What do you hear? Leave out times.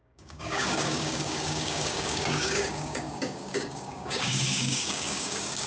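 Shower running.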